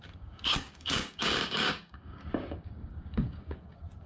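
Cordless impact driver with a socket, run in three short bursts about half a second in while snugging the nuts on the winch circuit breaker's terminals, followed by a few light clicks of the socket and hardware.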